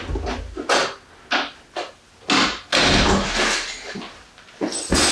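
A house door opening and shutting with a few knocks and bumps, the loudest about two and a half seconds in, mixed with the rustle and thud of a nylon duffel bag being picked up and handled.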